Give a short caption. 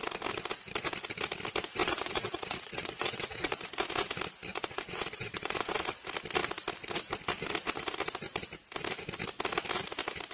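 A 660-shot, 3.3-inch-by-33-inch Roman candle firing a rapid, unbroken stream of shots that starts abruptly and keeps going without a pause.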